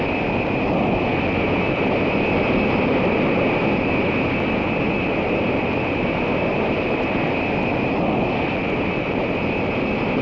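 B-52 mothership's jet engines running at taxi power, a steady rushing noise with a high whine over it.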